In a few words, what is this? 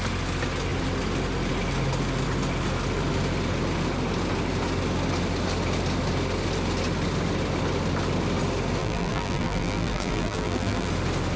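diesel locomotive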